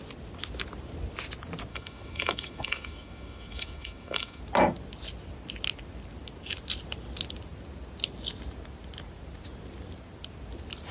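Thin plastic piping bag crinkling and rustling as it is squeezed and wrung out by hand, with one sharp loud click about four and a half seconds in.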